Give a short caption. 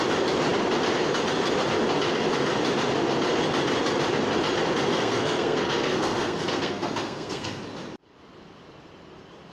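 New York City subway train running through the station at speed without stopping, with a heavy rumble and wheel clatter.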